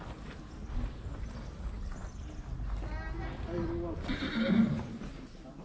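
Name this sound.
horse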